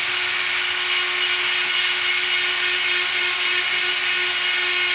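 A steady whirring hiss with a constant hum under it, like a small motor running, unchanging throughout.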